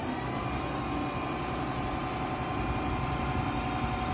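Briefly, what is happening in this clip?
Mack LR garbage truck with a Heil side-loading body at work, its engine running under a run of loud bangs and crashes as refuse is loaded and packed in the hopper.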